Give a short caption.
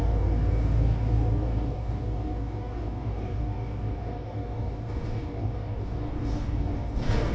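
Solaris Urbino 18 IV articulated bus, DAF diesel engine with Voith DIWA 6 automatic gearbox, pulling away.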